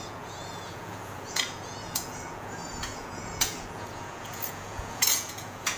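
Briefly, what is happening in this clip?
Metal spoons and forks clinking and scraping against ceramic plates, about half a dozen sharp irregular clinks.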